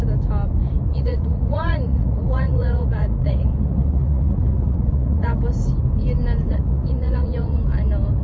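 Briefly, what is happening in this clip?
A woman talking inside a moving car, over the car cabin's steady low rumble of road and engine noise while driving.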